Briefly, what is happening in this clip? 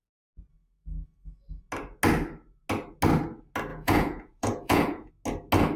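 A hammer strikes a steel punch held on a nail head, driving the nail below the surface of a wooden board. A few light taps come first.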